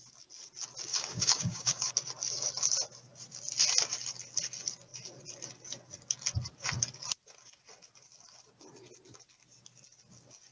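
Tissue paper crinkling and rustling as fingers pull its layers apart around a pipe-cleaner stem, with a few soft thumps of handling. The rustling stops about seven seconds in.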